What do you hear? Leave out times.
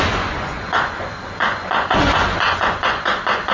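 Celebratory gunfire fired into the air, heard from inside a house.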